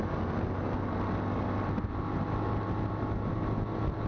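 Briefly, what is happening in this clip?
Motorcycle engine running under way with heavy wind and road noise.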